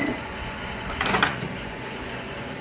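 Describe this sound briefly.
A Panasonic microwave oven's door shuts with a knock.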